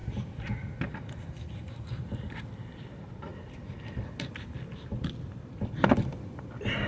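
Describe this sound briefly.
Knife cutting through raw flathead catfish into steaks on a plastic lid.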